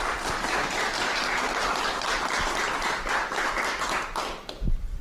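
Audience applauding, fading out near the end, followed by a low thump.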